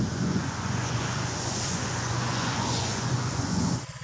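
Motor scooter on the move, its engine running under heavy wind noise on the microphone. About four seconds in, the wind and engine noise drop off sharply as it slows.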